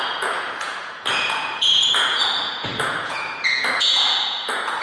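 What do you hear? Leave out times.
Table tennis rallies: a celluloid ball struck by rubber-faced paddles and bouncing on the table, each contact a sharp click with a short ringing ping. The hits come in quick runs with a quieter stretch between points.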